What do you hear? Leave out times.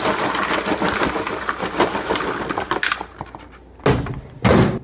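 Popped microwave popcorn poured from its paper bag into a plastic bowl.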